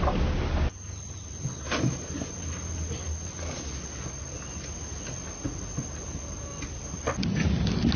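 Loud, steady high-pitched insect buzzing that cuts in about a second in and stops abruptly about seven seconds in. It then continues fainter under irregular light crunches and clicks of bare feet on dry leaf litter.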